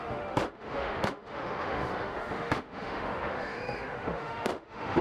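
Aerial firework shells bursting with sharp bangs, a few spaced a second or more apart, then three in quick succession near the end, over the steady noise of a large crowd.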